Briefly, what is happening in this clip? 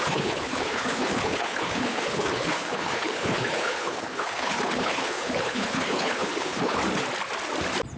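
Water splashing and sloshing as an alligator moves in shallow water. This gives way to a quieter outdoor background with a steady high-pitched hum and faint chirps.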